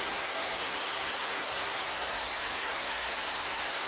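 Steady rush of water flowing in a small irrigation ditch.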